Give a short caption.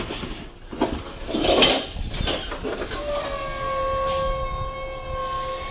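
Electric one-person vertical mast lift: a few knocks of the metal basket first.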